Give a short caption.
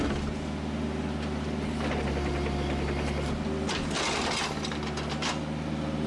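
Kubota KX121-3 mini excavator's diesel engine running steadily under work.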